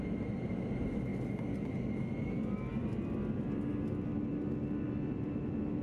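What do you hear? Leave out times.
Airbus A321 jet engines and airflow heard from inside the cabin: a loud steady rush with a high engine whine.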